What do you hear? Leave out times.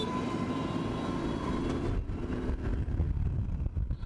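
Hero Xtreme motorcycle riding through heavy city traffic, its engine and the surrounding vehicles running together.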